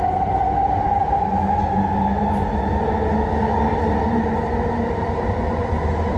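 SkyTrain Mark II train running along the guideway, heard from inside the car: a steady rumble of wheels on rail with a whine from its linear induction motors that drifts slightly lower in pitch toward the end.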